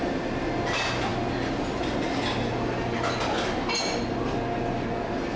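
Restaurant kitchen sounds: irregular clatter and clinks of metal pans and utensils over a steady low equipment hum.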